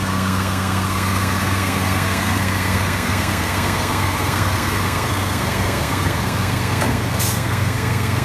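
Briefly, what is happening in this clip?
Iveco Aifo diesel engine of a combine harvester running steadily at idle with a deep, even hum.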